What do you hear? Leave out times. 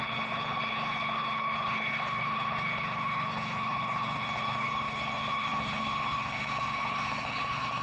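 Kamov Ka-26 helicopter hovering low and close, its two radial piston engines and coaxial rotors running. A steady high whine sits over a dense low drone.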